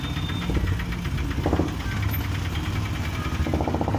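Engine running steadily with a low, even rumble.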